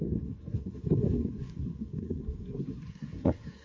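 Water sloshing and gurgling in a plastic bucket as a vase is pushed down into it at an angle and twisted, with one sharp knock about three and a half seconds in.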